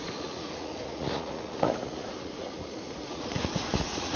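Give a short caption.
Chopped garlic and red onion sizzling in hot olive oil in a wok on a gas camp-stove burner, over a steady low rush.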